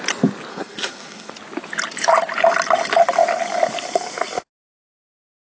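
Coca-Cola poured from a bottle into a glass mug. The pour starts about two seconds in as a gurgling stream with a steady ringing tone and lasts about two seconds, after scattered small clicks. The sound then cuts off abruptly to silence.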